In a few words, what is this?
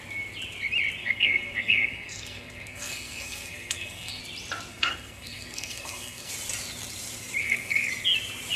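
stirring pan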